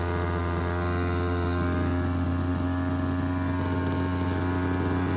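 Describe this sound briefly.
Robin EC025 two-stroke engine on a small portable water pump, pull-started and catching at once, rising quickly to a steady run.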